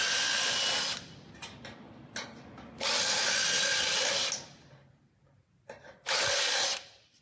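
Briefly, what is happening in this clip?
Cordless power tool working the sheet-steel end of a box gutter.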